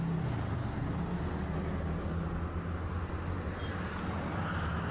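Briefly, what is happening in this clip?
Steady low engine hum of motorcycle traffic on the road.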